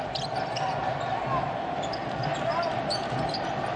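Basketball being dribbled on a hardwood court over the steady hum of an arena crowd.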